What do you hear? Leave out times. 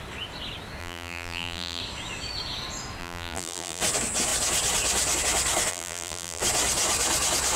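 A wire brush scrubbing fast back and forth over a torch-charred wooden tabletop, scouring off the burnt surface.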